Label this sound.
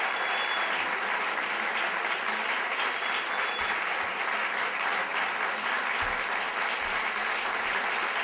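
applause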